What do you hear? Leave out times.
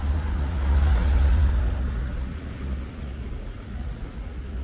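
A car drives past close by over a steady low rumble of street traffic.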